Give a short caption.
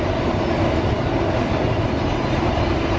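Container wagons of a long intermodal freight train rolling past: steady rolling noise of steel wheels on the rails, with a few faint steady tones above it.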